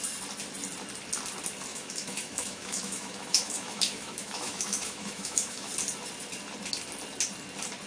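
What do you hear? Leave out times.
Thin stream of water running from a bathtub spout into the tub, a steady trickling hiss, with many quick, irregular wet ticks from a cat lapping at the stream.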